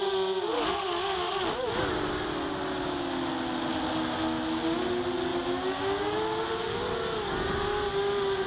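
ZMR 250 racing quadcopter's rctimer 2300kv brushless motors spinning 5x3 props, a loud steady whine that follows the throttle. The pitch wavers quickly about a half and one and a half seconds in, sinks lower for a few seconds, then climbs back near the end.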